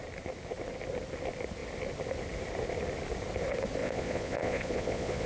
Poncey-sur-l'Ignon, France - Seine spring and gammarids
This is the Seine river spring. The river is 777,6 km long. I walked along it during one year and 3 month, I Went everywhere on it. This recording is the first centimeter of the river. It's the Seine spring. In the streamlet, there's a lot of gammarids rummaging into the water, the ground and the small algae. This is the precious sound of the spring.
29 July 2017, 14:30